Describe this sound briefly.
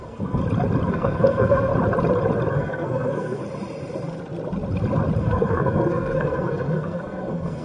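Scuba diver breathing through a regulator underwater: a short hiss on each inhale.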